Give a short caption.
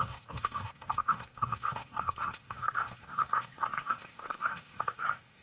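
A few sharp scratches and clicks as a match is struck on a matchbox.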